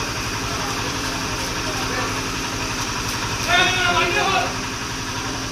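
Steady low hum of an idling engine running throughout, with a man's voice calling out loudly about four seconds in.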